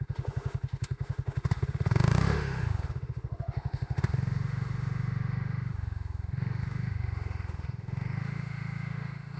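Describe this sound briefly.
Polaris Ranger 570 UTV's single-cylinder engine running and pulling through snow, heard from a distance.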